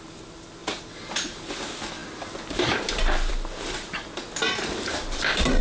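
Handling noise from a long brass door-chime tube and a wooden dowel as a woven hanger cord is pulled tight and knotted over them: irregular light clicks and knocks, the loudest near the end.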